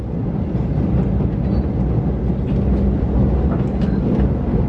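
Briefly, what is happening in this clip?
KA Pangandaran passenger train running: a steady rumble of wheels on rails with a constant low hum, and a few sharp knocks.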